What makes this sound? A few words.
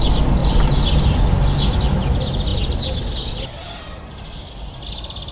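car engine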